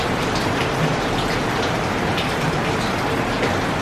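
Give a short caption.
Steady rain falling on roofs, with water running off a roof edge and scattered sharp drips and splashes.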